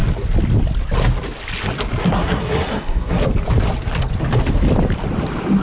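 Wind buffeting the microphone in uneven gusts, with choppy sea water splashing against the hull of a small boat.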